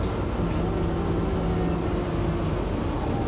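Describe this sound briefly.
Steady engine and road rumble heard from inside a moving city bus.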